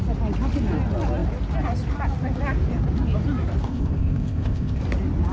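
Passers-by talking as they stroll along a paved promenade, with scattered footstep clicks and a steady low rumble underneath.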